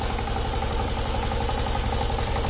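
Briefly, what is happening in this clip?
Single-cylinder diesel engine of a two-wheel power tiller being cranked.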